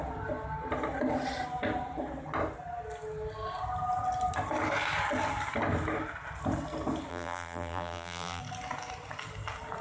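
A wooden spatula presses, knocks and scrapes a paratha against a nonstick frying pan, with the loudest, noisiest scraping about four and a half seconds in.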